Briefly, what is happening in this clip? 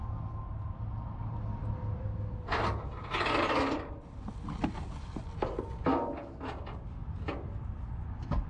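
Ratchet straps being unhooked and pulled off a plastic-wrapped load on a metal trailer deck: scattered clinks and knocks of the strap hooks and ratchets.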